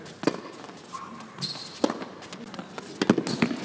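Tennis rally on a hard court: sharp racquet strikes and ball bounces about every second and a half, with players' footsteps and a brief high shoe squeak about one and a half seconds in.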